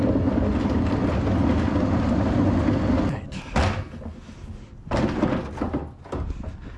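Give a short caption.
Refuse truck's rear bin lift cycling two wheelie bins.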